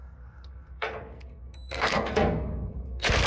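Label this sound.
hammer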